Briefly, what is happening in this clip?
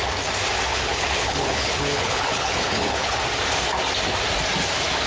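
Chicken frying in a pan with butter and umeboshi: a steady sizzling hiss with scattered small crackles.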